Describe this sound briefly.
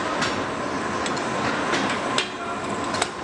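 Slotting machine cutting teeth into a large steel gear.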